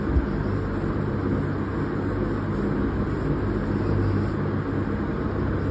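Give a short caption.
Steady low hum with an even hiss over it, unchanging throughout, like a running fan or other background machine noise.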